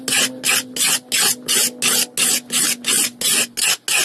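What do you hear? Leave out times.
Hand-sanding the wet steel blade of an antique butcher's cleaver with a sanding block.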